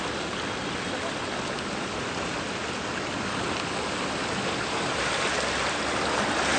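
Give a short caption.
Sea waves breaking and washing up the shore.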